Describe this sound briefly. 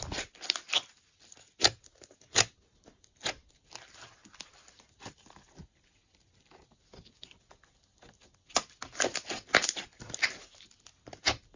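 Hands kneading, squeezing and stretching a large mass of glossy slime. It gives off rapid sticky crackling and popping clicks in bursts, with short pauses between handfuls.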